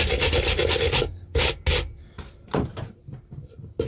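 A stiff hand brush scrubbing the rusty dial face of a vintage Salter milk scale in fast back-and-forth strokes, stopping about a second in. Then a few clicks and knocks as the brush is put down and pliers are set on the pointer's nut, the loudest a sharp click near two and a half seconds in, and a few light ticks near the end.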